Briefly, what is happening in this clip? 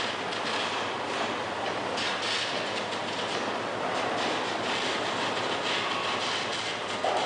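Construction-site din: a steady mechanical rush with irregular metallic clanking and rattling.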